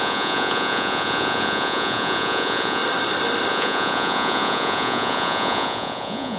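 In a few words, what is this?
air blower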